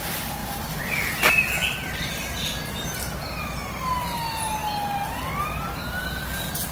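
A distant siren wailing: one slow tone that falls and then rises again over several seconds, above a steady low rumble. A brief sharp click about one and a half seconds in is the loudest moment.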